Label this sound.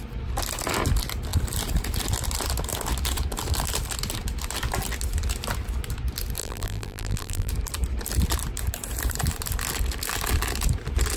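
plastic packaging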